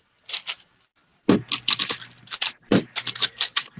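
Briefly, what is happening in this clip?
Megaminx puzzle being turned quickly by hand: plastic layers clicking and clacking in short, irregular bursts with brief silent gaps between them.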